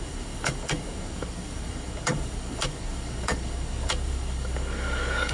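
About seven sharp, separate clicks from the Hyundai Getz's turn-signal controls at the steering column, a pair near the start and then four at a fairly even pace; the steering-column switch is sticking.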